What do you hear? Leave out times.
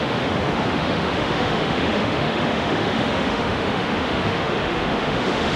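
Ocean surf on a sandy beach: a steady rush of waves.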